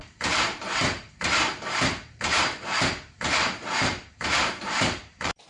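Capstan-driven robot leg with brushless motors jumping repeatedly on a vertical rail test stand, about two jumps a second. Each jump is a noisy swell ending in a sharp knock. The jumping stops suddenly about a second before the end, and a short steadier noise follows.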